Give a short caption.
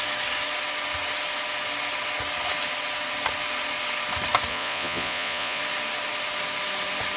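A steady electrical or mechanical hum with hiss and several faint steady tones, with a few light taps and clicks now and then.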